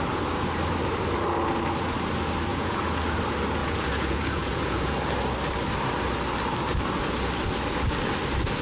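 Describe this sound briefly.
Steady chorus of singing insects such as crickets.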